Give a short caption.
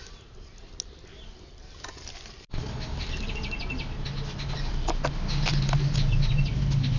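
Birds chirping with light clicks of dried prawns being washed by hand in a plastic bowl of water.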